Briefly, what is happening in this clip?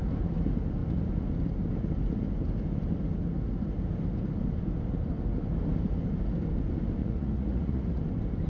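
A car driving at highway speed, heard from inside the cabin: a steady, loud, low rumble of road and engine noise.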